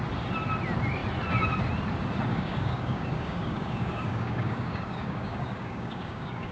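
Birds chirping, most often in the first couple of seconds, over a steady low rumble that slowly fades.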